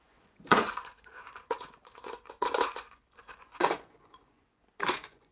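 Metal scope-mount parts (a Picatinny rail and scope rings) being handled and set down on a workbench: a series of separate clinks and knocks roughly a second apart, the first, about half a second in, the loudest.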